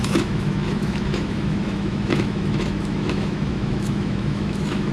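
Chewing crunchy Hot Cheetos with the mouth close to the microphone: a scatter of faint, crisp crunches over a steady low hum.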